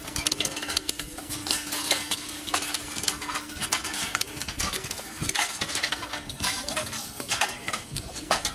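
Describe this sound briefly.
Scrap metal clattering and clinking as pieces of scrapped electric motor housings are handled and tossed onto a pile, in irregular knocks throughout, with a steady low hum underneath.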